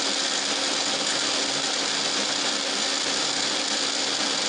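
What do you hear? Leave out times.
Milling machine running steadily while cutting helical teeth under hand feed through a dividing head: a steady low hum with a thin high whine above it.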